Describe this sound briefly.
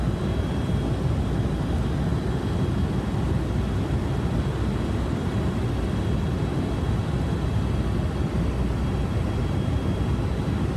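Helicopter in flight, heard on board: a loud, steady drone of rotor and engine, with faint steady whine tones above it.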